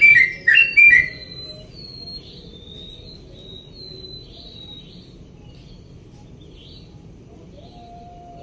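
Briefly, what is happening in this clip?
Yellow-vented bulbul (trucukan) singing two short runs of quick, loud, repeated chirping notes.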